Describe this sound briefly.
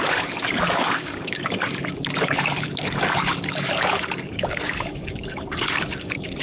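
Kayak paddle strokes: blades dipping and splashing in the water.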